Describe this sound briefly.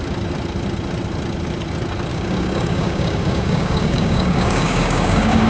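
Isuzu Cubic city bus's V8 diesel engine heard from inside the bus.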